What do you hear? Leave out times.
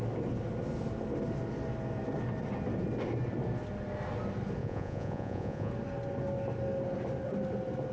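Running noise inside an E353 series electric limited express motor car: a steady rumble of wheels on rail with a low hum.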